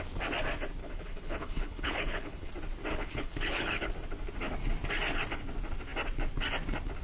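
Large steel nib of a Hongdian 960 fountain pen scratching across notebook paper in fast cursive, an irregular run of short pen strokes. The nib writes wet and keeps up with the quick writing without trouble.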